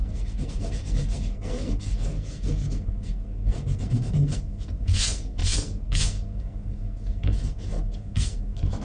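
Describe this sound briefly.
Eraser rubbing over pencil lines on watercolour paper in short back-and-forth strokes, lightening the drawing.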